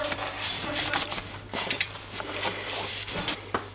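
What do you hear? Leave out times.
Hands fitting a self-adhesive chainstay protector on a road bike.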